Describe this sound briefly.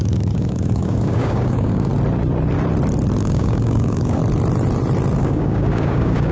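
Harley-Davidson V-twin engine running steadily at road speed, heard from the rider's seat, its pitch rising and falling slightly with the throttle. Wind rushes over the microphone.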